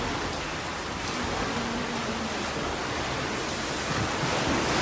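Storm-surge seawater rushing steadily and loudly through a breached wall and down a house's hallway.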